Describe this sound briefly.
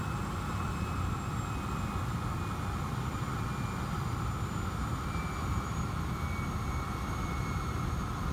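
A Turbo Beaver floatplane's PT6 turboprop engine and propeller heard from inside the cockpit during the landing approach to a lake. It makes a loud, steady drone with a high whine that slowly drops in pitch.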